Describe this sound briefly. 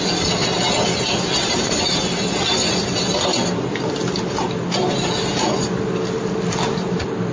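Steel ladle clinking and scraping against a stainless steel pot while stirring boiling syrup: irregular clinks throughout, over a steady low hum.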